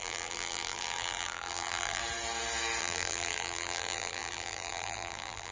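An engine droning steadily, with a deep low rumble under it and a high hiss, growing a little louder about one and a half seconds in.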